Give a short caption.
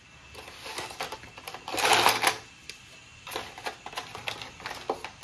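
Small plastic toy parts being handled: irregular clicks, taps and short scrapes.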